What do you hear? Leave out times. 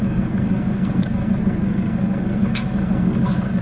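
Car engine idling steadily.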